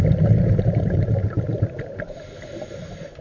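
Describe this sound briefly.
Scuba diver breathing through a regulator underwater.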